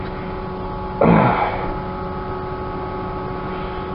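Steady electrical hum made of several faint constant tones, with one short, sharp breath out about a second in.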